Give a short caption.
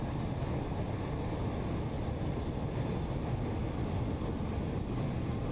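Long freight train of open gondola wagons loaded with containers rolling past at steady speed: a continuous, loud rumble and clatter of wheels on rail.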